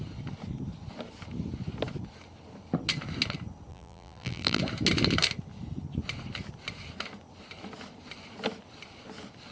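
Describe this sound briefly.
Sewer inspection camera's push cable being fed down the pipe.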